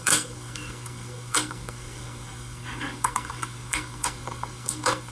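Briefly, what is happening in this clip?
Keys of a Sharp EL-2901PIII desktop printing calculator being pressed, irregular clicks singly and in quick runs as numbers are entered.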